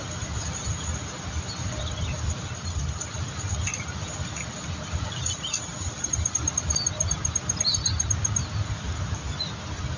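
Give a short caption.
Insects, crickets, keeping up a steady high-pitched drone.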